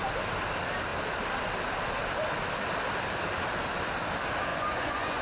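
Steady rushing of a waterfall spilling over rocks.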